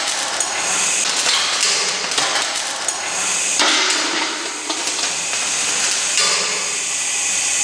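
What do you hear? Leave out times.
Rube Goldberg kinetic sculpture running: a busy, irregular stream of mechanical clicks, knocks and rattles.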